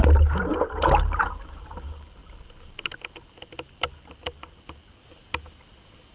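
Underwater recording of a pike striking a dead-bait fish: two sudden loud thumps of surging water, about half a second and a second in, with a churning rush that dies away over the next second. Then a scatter of sharp clicks.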